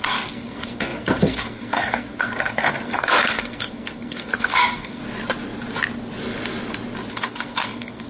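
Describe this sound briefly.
Irregular plastic clicks, creaks and scrapes as the two-piece plastic case of a Motorola Ultra Classic 2 brick phone is pried apart.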